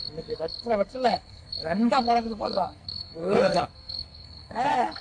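Crickets chirping in a steady run of short pulses at one high pitch, with short voice-like calls breaking in every second or so.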